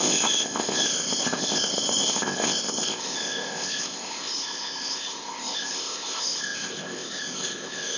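Handheld rotary tool with a fine bit grinding tread grooves into a small wooden wheel: a high motor whine that wavers in pitch as the bit bites, over a rough scraping of wood.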